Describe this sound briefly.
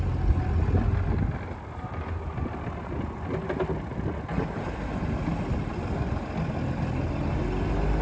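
1983 Massey Ferguson 2620 tractor's Perkins six-cylinder diesel engine running.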